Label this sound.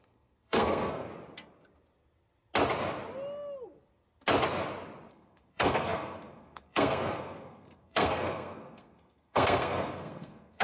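pistol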